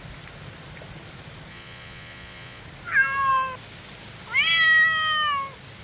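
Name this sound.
cat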